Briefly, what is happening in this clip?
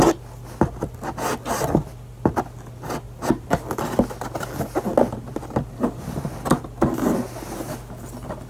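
Cardboard and plastic toy packaging being opened.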